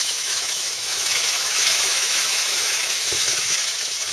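Steady hiss of skis sliding over snow.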